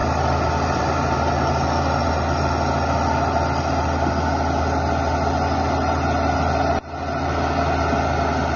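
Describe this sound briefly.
Heavy diesel engine of earthmoving machinery running steadily.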